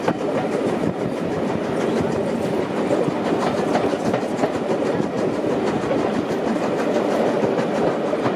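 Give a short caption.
Carriages of a steam-hauled passenger train rolling steadily along the track, with the continuous rumble and clatter of wheels on rail.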